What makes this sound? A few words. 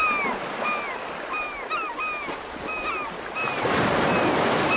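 bird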